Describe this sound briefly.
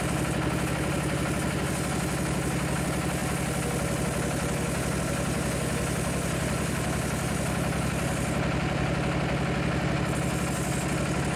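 Large band sawmill running steadily, its blade sawing a thick board off a giant teak log: a constant machine drone with a steady low hum.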